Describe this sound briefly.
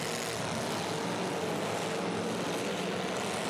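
Several demolition derby car engines revving hard and loud, their pitches rising and falling again and again over one another.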